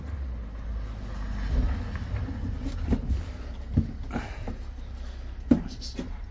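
Scattered knocks and clicks of the Mercedes Sprinter's plastic front bumper and its clips being worked loose at the wheel arch by hand, over a low rumble.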